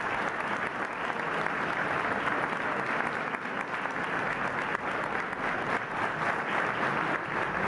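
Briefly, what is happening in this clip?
A large audience applauding, many hands clapping in a steady, dense ovation.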